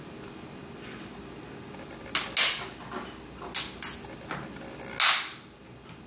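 Plastic screen bezel of a Dell Inspiron Mini 10 netbook being pressed back onto the lid, its clips snapping into place: about five sharp snaps from about two seconds in, the loudest about four and a half seconds in.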